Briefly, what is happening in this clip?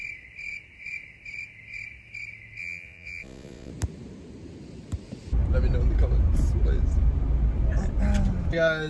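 A cricket chirping.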